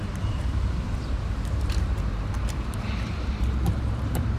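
A steady low rumble of background noise with a few light clicks.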